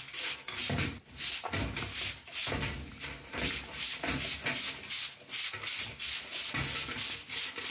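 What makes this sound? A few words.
parrot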